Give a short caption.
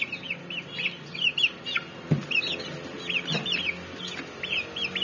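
Young Rhode Island Red and black Australorp chickens peeping continuously in many short, high chirps, with lower clucking calls now and then.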